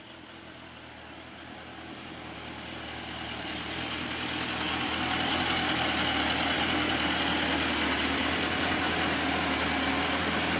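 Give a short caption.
Suzuki GSX1250F's inline-four engine idling steadily through an aftermarket carbon-fibre silencer.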